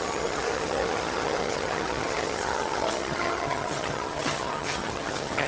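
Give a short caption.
Bangkok MRT Blue Line metro train: the steady rumble and hiss of the train running, heard from inside the car.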